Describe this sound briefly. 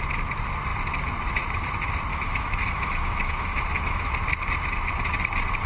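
Steady wind rush and tyre roar from a car driving at road speed, picked up by a camera mounted low on the car's side beside the wheel. The noise dips briefly a few times.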